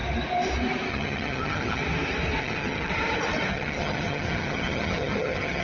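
Berlin S-Bahn electric train running past along the platform: a steady rumble of wheels on rails with a faint whine above it.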